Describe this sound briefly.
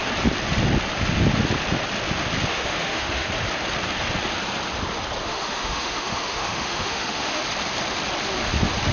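A mountain river rushing steadily.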